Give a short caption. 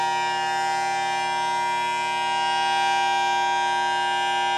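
FS&S Thunderbolt 1000T tornado siren sounding a steady, loud tone at full speed. Its horn does not rotate because the rotator has failed, so the level stays even instead of sweeping. Its blower sounds to the owner as if it has had better days.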